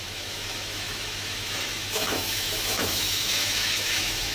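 Banana-flower and potato filling sizzling in oil in an aluminium kadai, with a metal spatula scraping through it a few times from about two seconds in; the sizzle gets louder as it is stirred.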